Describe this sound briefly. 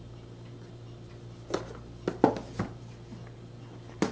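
A cardboard product box being handled and opened on a table: a scattered series of short taps, knocks and scrapes, in small clusters, over a steady low hum.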